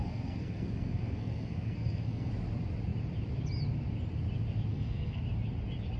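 Steady low rumble of city-park background noise, with a few short bird chirps scattered through it.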